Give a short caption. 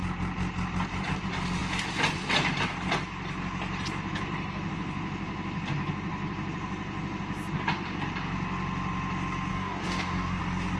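JCB backhoe loader's diesel engine running under load as its front bucket pushes against a palm trunk.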